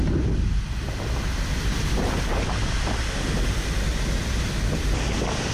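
Strong wind buffeting the microphone, a loud low rumble that surges and eases unevenly, with the rush of wind-whipped sea.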